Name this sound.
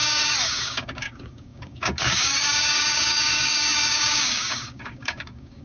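cordless screwdriver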